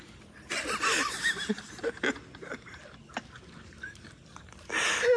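Men chuckling and murmuring quietly, with a few small sharp clicks, and a short loud vocal outburst near the end.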